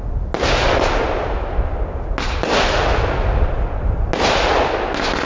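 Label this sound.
fireworks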